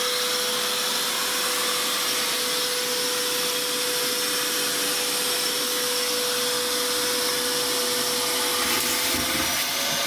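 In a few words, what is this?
wet vacuum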